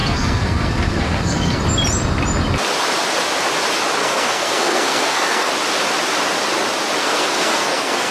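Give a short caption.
Steady rushing water of a river rapids ride.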